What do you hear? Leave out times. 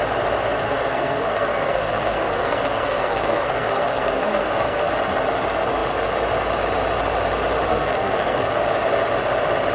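Home-movie film projector running, a steady unchanging mechanical noise.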